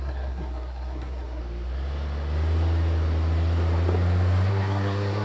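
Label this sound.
vehicle engine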